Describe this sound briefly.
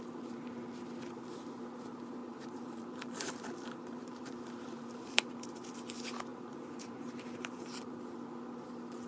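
Handling noise from a Coach Tabby Medium Wallet, signature jacquard canvas with leather trim, as it is opened, turned and closed: soft rustles and a handful of sharp clicks.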